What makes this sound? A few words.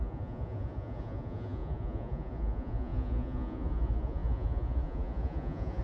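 ambient noise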